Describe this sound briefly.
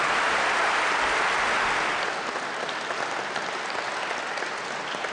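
Audience applauding.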